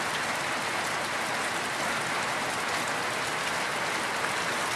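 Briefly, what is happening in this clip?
Rain falling steadily and heavily, an even hiss of drops on the ground.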